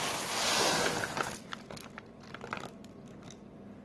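Plastic bag of frozen peas and corn crinkling as it is tipped and the frozen vegetables pour out: a dense rustle for about a second and a half, then quieter scattered small ticks.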